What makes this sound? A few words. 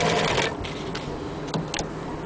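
sewing machine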